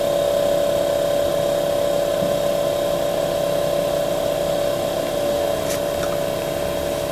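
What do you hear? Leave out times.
Alpicool portable compressor fridge-freezer running with a steady hum, fitted with a replacement cooling fan; the noise that remains comes from parts other than the fan, which the owner puts down to the compressor.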